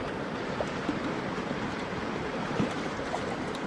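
Steady rush of running stream water, with a few faint splashes from a hooked rainbow trout being played at the surface.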